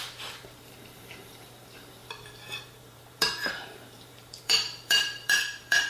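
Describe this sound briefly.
Metal spoon clinking and scraping against a ceramic bowl while the last of the rice is scooped up.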